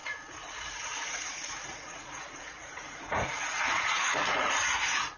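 Water sizzling on a hot cast-iron dosa tawa as it is sprinkled and wiped with a cloth, the step that readies the tawa for the batter. The hiss grows louder toward the end and cuts off suddenly.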